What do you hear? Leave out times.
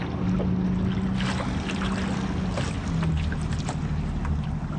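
Electric motor on a square-back canoe humming steadily as the canoe moves, with water splashing and lapping at the hull and some wind.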